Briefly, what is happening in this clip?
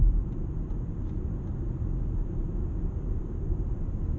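Toyota Camry Hybrid on the move: a steady low rumble of road and drive noise.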